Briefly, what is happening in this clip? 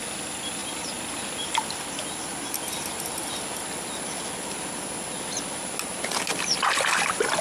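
Steady high insect drone over outdoor quiet.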